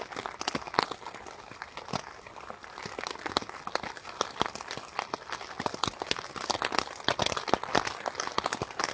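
Rain hitting a tent's flysheet, heard from inside the tent: a dense, irregular run of sharp drop ticks that stops abruptly near the end.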